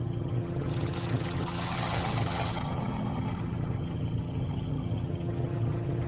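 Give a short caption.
A car driving along a road, heard from inside the cabin through a dashcam microphone: a steady, loud low drone of engine and road noise.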